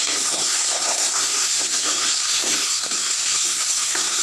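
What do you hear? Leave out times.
Garlic cloves, curry leaves and green chillies sizzling steadily in hot oil in a kadai while a spatula stirs them: a tempering (tadka) being fried.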